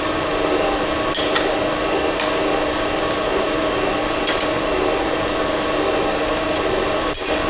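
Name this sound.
metal parts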